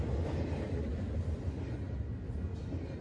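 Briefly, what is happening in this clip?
Double-stack intermodal freight cars rolling past close by: a steady loud rumble of steel wheels on rail with frequent wheel clicks and a faint high wheel squeal.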